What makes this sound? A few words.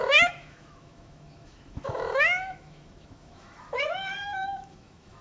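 cat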